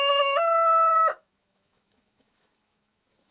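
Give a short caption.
Rooster crowing.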